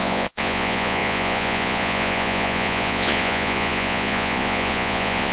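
Electric fan running steadily, a low hum with a rush of moving air. It cuts out for an instant just under half a second in.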